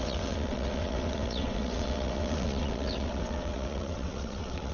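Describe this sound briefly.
Case CX36B mini excavator's diesel engine running steadily.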